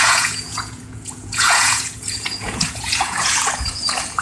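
Water in an inflatable pool sloshing and pouring over the rim onto concrete in three splashing surges, the loudest at the start and another near the middle.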